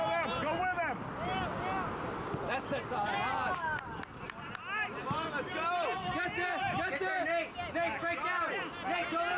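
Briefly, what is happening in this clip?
Overlapping shouts and chatter of rugby players and spectators, too indistinct to make out.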